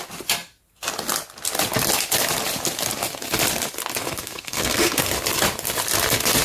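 Clear plastic bag crinkling and rustling as a plastic model-kit parts sprue is lifted and pulled out of it. It starts with a short rustle, then dense crackling with quick sharp ticks from just over half a second in.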